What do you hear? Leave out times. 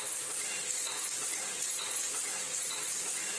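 Windmill-type platen printing press running as a numbering machine, clattering and clicking in a steady mechanical rhythm over a constant motor hum.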